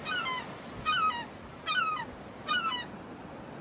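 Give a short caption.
Steady wash of waves with a bird calling over it: a run of about seven loud, separate calls.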